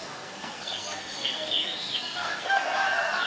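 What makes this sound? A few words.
birds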